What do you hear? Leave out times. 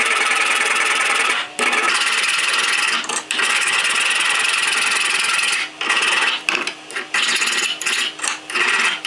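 Hand files rasping on the steel of a spring-steel knife, in long runs of strokes with brief breaks.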